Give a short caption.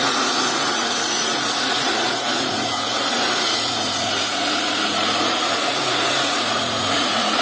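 Handheld power tool running steadily against a brick-and-plaster wall, throwing up masonry dust.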